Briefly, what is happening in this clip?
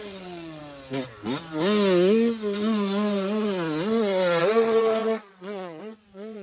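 A 2001 Honda CR80's 80cc two-stroke single-cylinder engine being ridden hard, its pitch rising and falling again and again as the throttle is opened and shut through the gears.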